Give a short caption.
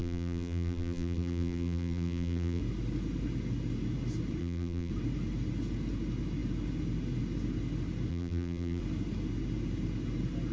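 Steady low rumble of a Boeing 737-800's cabin from a window seat: the CFM56-7B engines and the airflow over the fuselage.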